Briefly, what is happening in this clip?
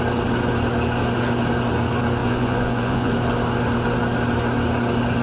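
Electrolux top-loading washing machine in its spin cycle, its drum spinning a pair of sneakers: a steady motor hum with an even drone.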